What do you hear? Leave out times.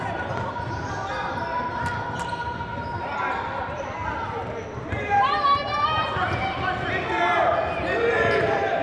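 Spectators shouting and cheering in an echoing gymnasium while a basketball is dribbled on the hardwood court.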